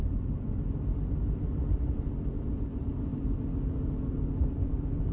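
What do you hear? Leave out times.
Car driving along a two-lane road, heard from inside the cabin: a steady low rumble of tyres and engine, with a few short sharp clicks or knocks scattered through it.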